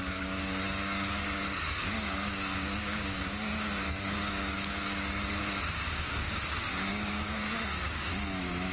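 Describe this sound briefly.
Honda CRF250R's single-cylinder four-stroke engine running hard on a dirt trail.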